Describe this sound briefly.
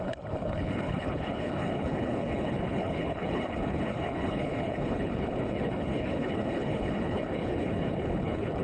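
Steady, loud wind rush and rumble on a body-mounted camera's microphone as a mountain bike rolls fast down a paved road.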